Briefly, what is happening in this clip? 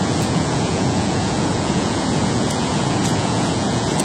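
Steady rushing of water pouring out below a dam spillway, an even, unbroken noise.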